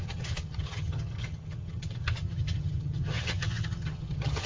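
Scattered light rustles and clicks of packing by hand: mailers, paper and shipping labels being handled on a counter.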